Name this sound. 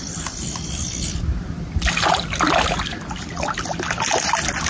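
fish splashing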